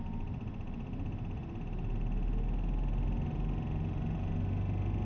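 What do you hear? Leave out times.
Isuzu 2DG-LV290N3 city bus's four-cylinder diesel engine, heard from inside the cabin.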